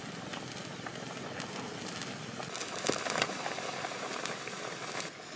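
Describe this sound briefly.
Chicken broth boiling in a large aluminium wok over a wood fire: a steady bubbling hiss, with a few sharp clicks.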